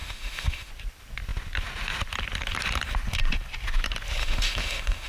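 Rustling and irregular knocks from a handheld camera being moved and handled, with a sharp knock right at the start and a louder one about three seconds in.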